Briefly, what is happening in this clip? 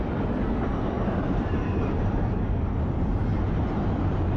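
Double-stack intermodal freight train's well cars rolling past at speed: a steady rumble of steel wheels on the rails.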